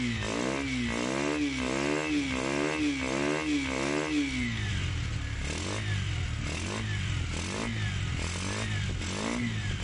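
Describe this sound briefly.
Yamaha XTZ125 single-cylinder four-stroke engine, bored out to 182cc, running on its first test after a rebuild.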